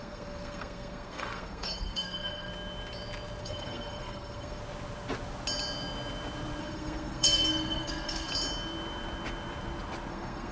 Berlin, Gardens of the World, Korean Garden - gate bell
a small bell/wind chime ringing at one of the gates in Korean Garden